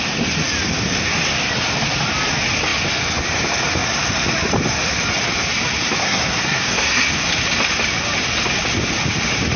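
Pak Business Express passenger train running at speed, heard from an open carriage window: a steady rush of air and wheels on the rails.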